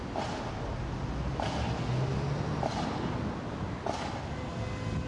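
Marching band's drum tapping out a slow marching beat, five single strokes about one and a quarter seconds apart, over a steady background hiss.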